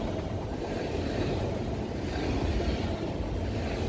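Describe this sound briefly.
Amtrak passenger train passing close by.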